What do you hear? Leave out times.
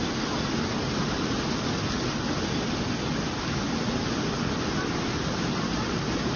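Turbulent water rushing steadily through a dirt channel, a constant even roar.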